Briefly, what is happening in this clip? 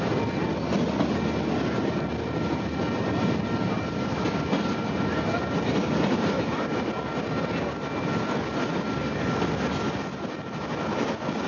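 Freight train of autorack cars rolling past close by: steady noise of steel wheels on rail, with light clacking and a thin steady high tone over it.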